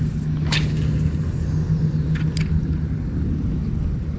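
A low rumble with a steady low hum that fades out about three and a half seconds in, and a few short sharp clicks.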